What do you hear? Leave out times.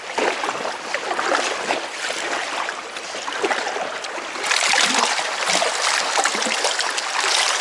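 Paddle strokes on an inflatable kayak.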